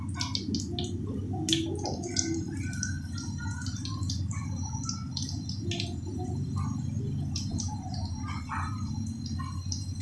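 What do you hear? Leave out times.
Samosas frying in hot cooking oil in a metal kadai: the oil crackles and pops lightly and irregularly over a steady low hum.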